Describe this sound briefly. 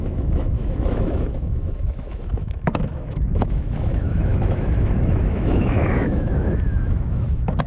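Wind rumbling on the microphone during a snowboard run.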